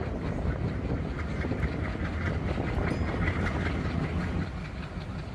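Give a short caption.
HO-scale Indian Railways model trains running on a layout: a continuous locomotive engine rumble with rattling wheel-on-track noise.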